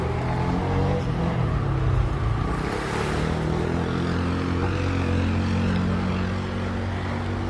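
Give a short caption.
A motor engine running for most of the stretch.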